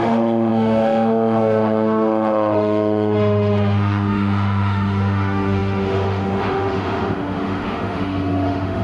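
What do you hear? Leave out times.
de Havilland Canada DHC-6-400 Twin Otter on amphibious floats flying a low pass, its two PT6A turboprops and propellers droning.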